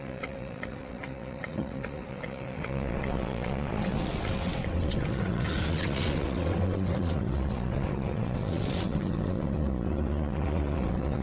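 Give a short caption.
Inside a moving car's cabin.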